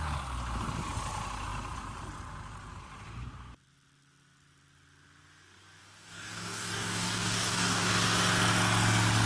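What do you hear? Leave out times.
Small single-engine STOL light aircraft's propeller engine running as the plane taxis and takes off.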